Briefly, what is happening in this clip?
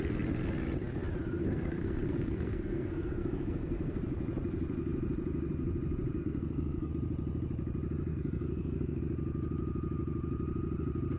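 Honda Shadow 750 ACE's V-twin engine running under way, heard from the rider's seat.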